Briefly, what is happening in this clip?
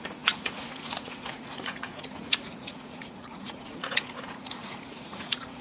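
People chewing and eating biryani and curry.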